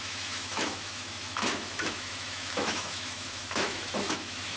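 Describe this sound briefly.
Vegetable and pork stir-fry sizzling steadily in a frying pan.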